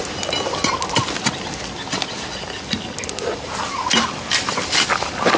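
A wooden stick scraping and poking through dry, stony soil: irregular scratches and small clicks of grit and pebbles, with the sharpest knock about four seconds in.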